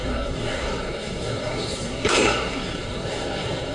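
A single sharp metallic clank of gym weights striking metal about two seconds in, ringing briefly before dying away, over steady gym room noise.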